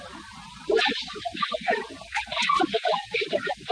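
Indistinct, muffled voice on a low-fidelity tape recording.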